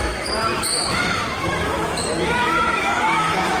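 Indoor futsal game in a large, echoing sports hall: many voices of spectators and players shouting over each other, a ball thumping at the start, and a few short squeaks of shoes on the wooden floor.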